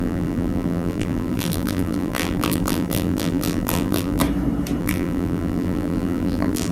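Light, sharp knife clicks on a cutting board in an irregular run while an onion is being cut up, pausing about five seconds in and resuming briefly near the end. A faint steady hum runs underneath.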